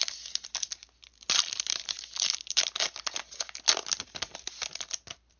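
Foil wrapper of a Pokémon trading-card booster pack being torn open and crinkled in the hand: a dense run of sharp crackles that dies down near the end.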